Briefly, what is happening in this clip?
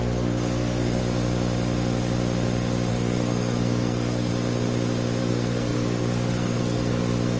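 Steady low hum with many even overtones, unchanging throughout, with no other sounds over it. It is typical of a silent home-movie transfer carrying only machine or electrical hum.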